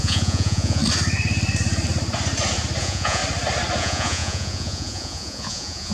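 A small engine, most like a motorcycle, running with a fast low putter that fades away over the last few seconds. A couple of light knocks and a steady high drone sit underneath.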